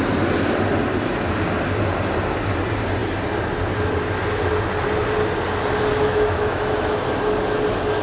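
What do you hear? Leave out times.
Airbus A340-600 jetliner's four Rolls-Royce Trent 500 engines running at taxi power as it rolls slowly past: a loud, steady jet rumble.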